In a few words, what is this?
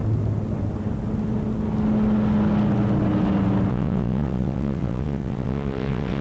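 bus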